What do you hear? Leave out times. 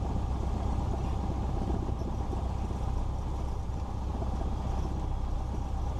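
Cessna 172S's four-cylinder Lycoming engine and propeller running steadily at low taxi power, a continuous drone heard from inside the cabin.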